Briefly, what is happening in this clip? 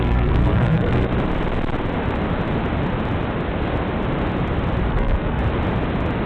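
Motors and props of a Baby Ape Pro 3-inch FPV quadcopter buzzing under a thick hiss, the pitch rising and falling with the throttle.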